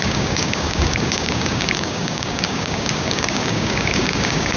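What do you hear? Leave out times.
Wood campfire crackling steadily, with dense irregular pops and snaps.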